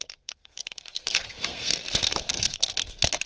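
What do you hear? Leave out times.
Leaves, stems and twigs brushing and scraping against a dog-collar-mounted camera as the dog pushes through bushes, a dense run of crackles and rustles.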